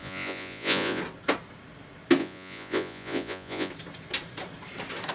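A series of about ten irregular sharp clicks and knocks over a faint steady hiss, the loudest about two seconds in.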